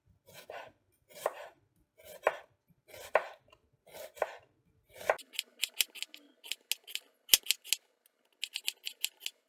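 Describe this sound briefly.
Chef's knife slicing raw peeled onions on a wooden cutting board: crisp crunchy cuts with the blade tapping the board.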